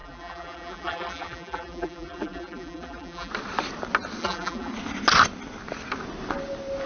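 Handling noise from a hand-pump garden pressure sprayer being picked up: gloved hands rubbing and clicking on its plastic handle, wand and strap, with one loud knock a little over halfway through.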